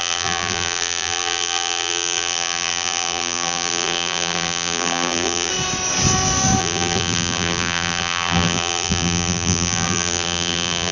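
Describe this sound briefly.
Radio-controlled model helicopter in flight: a steady whine from its motor and rotor blades that sweeps down and back up in pitch several times as it passes and manoeuvres.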